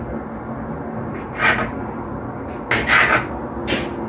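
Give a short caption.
Kitchen knife cutting a log of khinkali dough into pieces on a wooden table.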